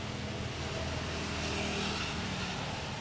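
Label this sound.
vehicle engine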